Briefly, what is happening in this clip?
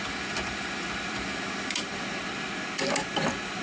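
Rimage 2000i CD/DVD duplicator running with a steady hum.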